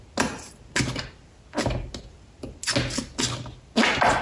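A plastic bottle of red acrylic paint being handled and squeezed out onto a palette: a string of short, irregular clicks and scrapes, the loudest about three and a half seconds in.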